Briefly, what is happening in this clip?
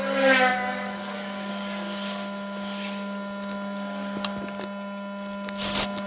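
Hands handling wires and parts inside a CRT television chassis.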